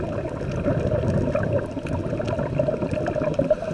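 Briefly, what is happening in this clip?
Muffled underwater water noise heard through a camera's waterproof housing. It is a low, gurgling wash that swells and eases in long spells.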